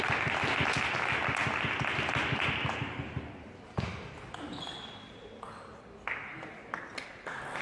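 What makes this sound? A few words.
applause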